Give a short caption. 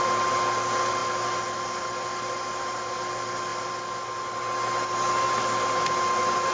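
Woodworking tool sounds.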